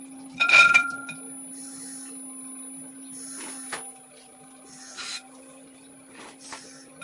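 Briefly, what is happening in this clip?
Steady hum of a spinning potter's wheel as wet clay is worked by hand, with short soft rubbing sounds.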